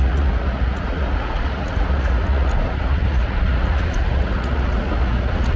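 Steady rumbling noise of a car driving: road and wind noise with a deep low rumble.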